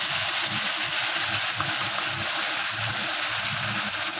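Freshly ground wet masala paste sizzling and bubbling in hot oil in a kadai, a steady frying hiss.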